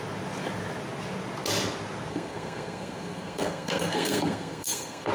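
Cloth and tools being handled on a sewing table. A single sharp click comes about one and a half seconds in, then a run of small clicks and fabric rustles near the end.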